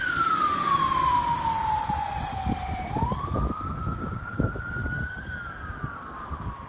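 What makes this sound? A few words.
siren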